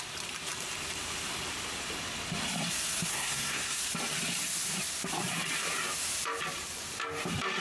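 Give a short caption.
Masala paste sizzling in hot oil in a large metal pot, with a metal ladle scraping and clinking against the pot as it is stirred.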